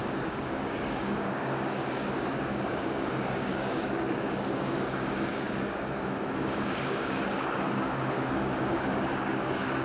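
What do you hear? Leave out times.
Saab 340 twin-turboprop airliner running with its engines and propellers at a steady pitch, a constant propeller hum over a rushing engine noise.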